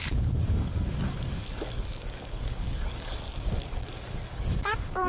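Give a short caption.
Wind buffeting the microphone on a small boat in a choppy sea.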